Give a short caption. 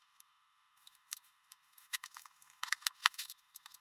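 Clicks and light knocks of a Technics SU-8055 amplifier's open metal chassis being handled and turned over on a workbench.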